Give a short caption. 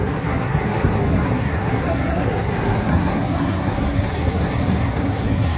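Steady outdoor background rumble with no distinct events, heaviest in the low end.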